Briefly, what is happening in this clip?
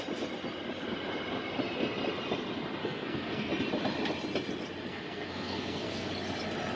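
Passenger railcars rolling past, their wheels clicking and clattering over the rail joints.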